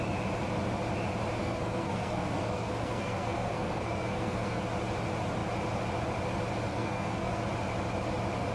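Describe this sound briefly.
Class 43 HST power car's diesel engine running steadily at idle with a high whine.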